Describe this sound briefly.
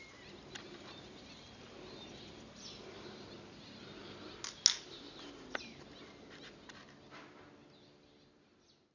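Outdoor garden ambience with a small bird singing.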